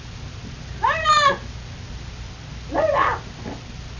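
Puppy whining twice, two short high cries that each rise and fall in pitch, about two seconds apart.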